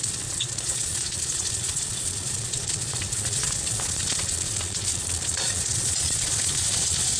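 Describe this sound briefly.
Chopped onion and garlic dropped into hot oil in a steel wok, sizzling and frying with scattered pops.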